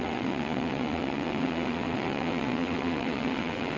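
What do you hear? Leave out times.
Indian Railways WAG9 electric locomotive running at close range: a loud, steady machinery hum with a constant low tone.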